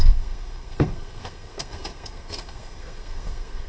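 A dull thud right at the start, then scattered light ticks and taps as someone climbs into a parked van and moves about inside it.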